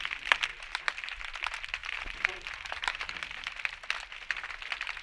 Valparaíso, Valparaíso Region, Chile - Muelle Barón, Valparaíso